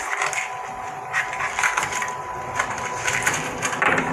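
Small ammunition boxes and .22 rimfire cartridges being handled on a wooden table: soft rustling and light clicks, with a short run of louder clicks and knocks about four seconds in.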